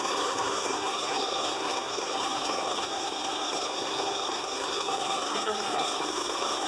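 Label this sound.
belt grinder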